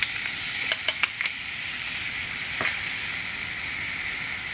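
Garlic, jalapeño and Thai chilies sizzling in melted butter and freshly added soy sauce in a frying pan, a steady sizzle with a few light ticks in the first second and a half.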